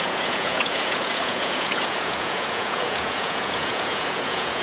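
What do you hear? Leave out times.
Water running from an outdoor tap and splashing into a pot and basin while dishes are scrubbed, with a few light clinks of dishes.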